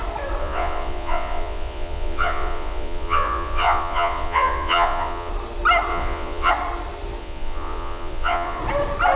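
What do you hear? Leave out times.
Beagles baying in a long string of short, repeated cries as they run a rabbit's scent trail.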